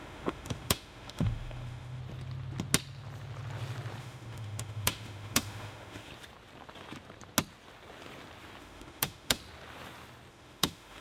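Sharp plastic clicks, about nine scattered irregularly, as tent clips are snapped onto the tent poles, over a faint steady hiss of light rain. A low hum runs from about one and a half seconds in to about five and a half seconds in.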